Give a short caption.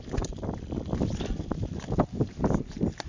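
Mountain bike ridden fast down a leaf-covered dirt trail: wind rushing over the microphone, tyres rolling over dry leaves and dirt, and frequent knocks and rattles from the bike over bumps.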